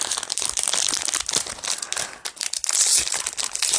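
Foil Pokémon card booster pack crinkling and tearing as it is handled and pulled open, a fast run of crackles loudest about three seconds in.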